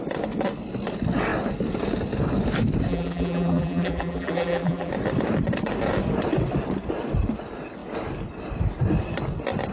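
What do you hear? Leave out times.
Mountain bike being ridden over a dry dirt and leaf-litter trail: tyres rolling and crunching on the ground, with irregular clicks and rattles from the bike jolting over bumps.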